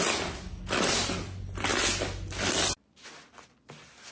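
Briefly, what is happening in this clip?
Slime being stretched and squished by hand, making a run of crackling, popping bursts.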